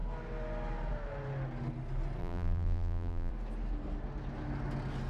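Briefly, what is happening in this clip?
Ursus 914 tractor's diesel engine running steadily under load while pulling a disc harrow through heavy fallow ground, heard from inside the cab.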